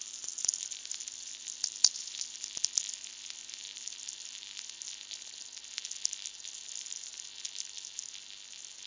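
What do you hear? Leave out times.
Audio output of a VLF electric-field receiver: a steady crackling hiss packed with sharp clicks, over a faint steady hum of a few low tones. The operator puts the crackle down to rain hitting the receiver's antenna, and the hum is man-made electrical interference the receiver picks up.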